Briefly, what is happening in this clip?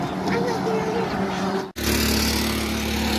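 Motor traffic driving past on a busy road, engines and tyres, with people's voices mixed in and a few short pitched sounds.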